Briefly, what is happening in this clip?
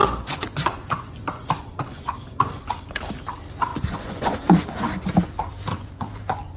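Knocks and scrapes from a Shire horse's hoof being brushed and handled on a metal hoof stand, with the horse's hooves clopping and shifting on hard ground.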